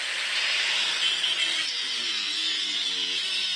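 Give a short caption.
Electric angle grinder cutting through the cast aluminium wheel rim of a small golf-buggy tyre: a loud, steady grinding hiss, with the motor's whine dipping and rising as the disc bites.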